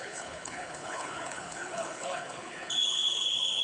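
Voices chattering in a large hall with scattered thuds, then about three seconds in a scoreboard buzzer sounds a loud, steady high tone for just over a second, marking the end of the wrestling bout.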